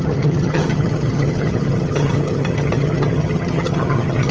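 Steel ladle stirring carrot pieces into simmering gravy in an aluminium pressure cooker, with a few light clinks of the ladle against the pot over a steady low hum.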